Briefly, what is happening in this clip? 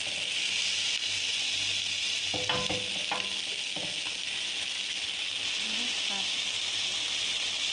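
Pre-boiled chicken pieces sizzling steadily on a flat black griddle pan.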